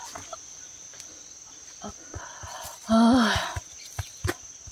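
A steady high-pitched insect drone, with scattered light clicks and taps. About three seconds in, one short wavering voice-like call stands out above it.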